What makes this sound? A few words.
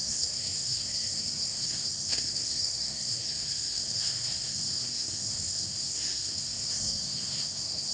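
insects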